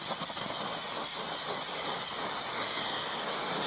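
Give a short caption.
High-pressure sewer jetter blasting water through a LaserJet drain-cleaning nozzle into a gravel-choked drain: a loud, steady hiss and spray of water, with the jetter's engine running underneath.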